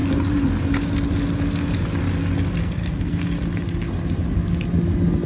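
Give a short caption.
Large Komatsu hydraulic excavator's diesel engine running steadily under load while it loads rock into a dump truck.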